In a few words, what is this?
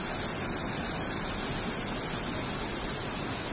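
river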